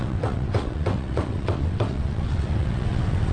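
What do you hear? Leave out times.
Cleaver chopping grilled meat on a thick round wooden chopping block.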